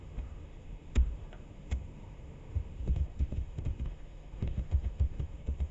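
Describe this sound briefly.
Typing on a computer keyboard: a run of irregular key clicks.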